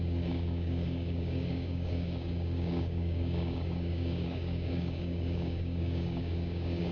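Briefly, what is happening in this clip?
Steady drone of a Piper PA-34 Seneca II's piston engines and propellers heard inside the cockpit in flight, a deep hum with a constant low pitch.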